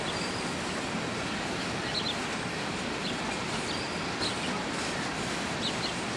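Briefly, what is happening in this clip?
Empty coal train's hopper cars rolling past: a steady rumble of wheels on rail, with short high squeaks scattered throughout.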